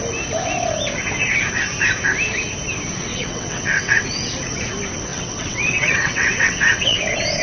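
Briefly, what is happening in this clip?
Several birds chirping and calling in short repeated phrases, faint, over a steady high-pitched hum and a soft outdoor background.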